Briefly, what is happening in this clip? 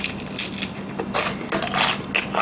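Close-miked crunching and chewing of crispy fried pork in glutinous rice batter (chapssal tangsuyuk): a run of crisp bites and chews.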